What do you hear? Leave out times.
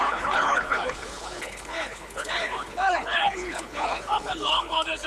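Indistinct voices of several men talking and calling out, overlapping throughout.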